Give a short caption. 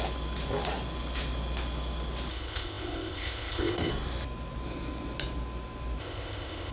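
A spatula scrapes and squishes thick cheesecake batter through a metal mesh sieve into a stainless steel bowl.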